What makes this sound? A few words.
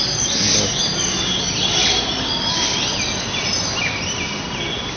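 bird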